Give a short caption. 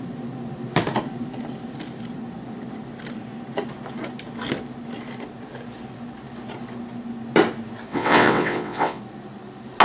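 Packaging being handled: cardboard and clear plastic rustling, crackling and clicking as a model is taken out of its box.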